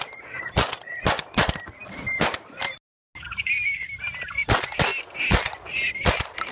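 Shotguns firing in quick volleys at a flock of ducks overhead, about a dozen sharp shots from more than one gun, while the ducks keep calling. The sound drops out for a moment about halfway, then the firing resumes.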